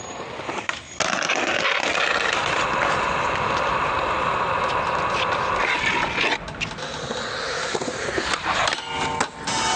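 Skateboard wheels rolling on concrete, a steady rumble lasting several seconds, followed near the end by several sharp clacks of the board hitting the ground.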